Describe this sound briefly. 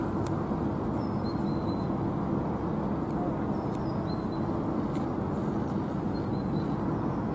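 Steady low outdoor background rumble with faint, short bird chirps scattered through it and a few sharp clicks.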